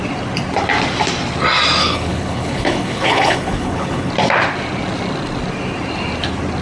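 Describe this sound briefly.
Chopsticks clicking and scraping against empty paper instant-noodle cups as the cups are handled and nested together.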